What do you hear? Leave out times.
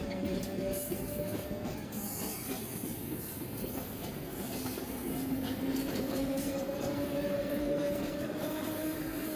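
SuperVia series 700 electric multiple unit pulling out of the station: a whine that rises slowly in pitch as it gains speed, over the rumble and clickety-clack of its wheels on the rails.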